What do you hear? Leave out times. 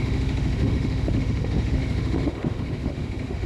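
Diesel inboard engine of a hired day boat running steadily under way at slow cruising speed, a low even rumble.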